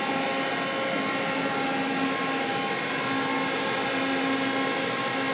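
Powered-up Mori Seiki CL-153M CNC lathe running idle: a steady machine hum with a whine made of several even tones, holding at one level throughout.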